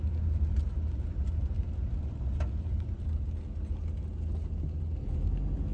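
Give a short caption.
Car driving slowly in traffic on a rain-wet street, heard from inside the cabin: a steady low engine and road rumble.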